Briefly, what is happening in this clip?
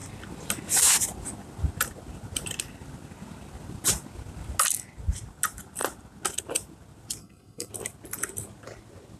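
Irregular small clicks and taps from handling a First Gear toy rear-loader garbage truck and its little plastic garbage carts, as the parts are fitted and set down.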